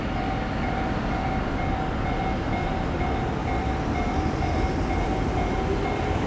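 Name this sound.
level crossing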